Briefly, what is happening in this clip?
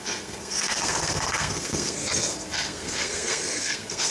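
A small wet dog scrambling and rubbing itself against a blanket and carpet to dry off.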